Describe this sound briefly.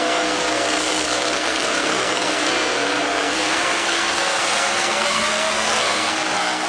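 A pair of Top Alcohol Funny Car engines running loud at the starting line.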